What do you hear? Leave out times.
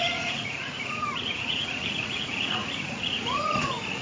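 Many birds calling at once: a constant high chatter of chirps, with a few clear whistled calls that slide up and down.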